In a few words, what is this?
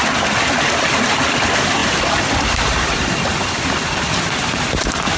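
stream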